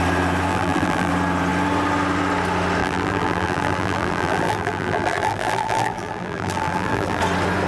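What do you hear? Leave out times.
Farm tractor's diesel engine running steadily under load as it pulls a plough through the soil, its note holding even.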